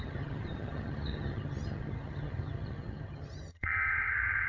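Birds chirping over a steady outdoor hiss, cut off suddenly about three and a half seconds in. A steady high-pitched tone then starts at once, with a deep rumble swelling beneath it near the end.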